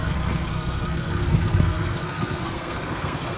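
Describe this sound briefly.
1995 Suzuki Jimny Sierra's 1.3-litre eight-valve engine idling steadily.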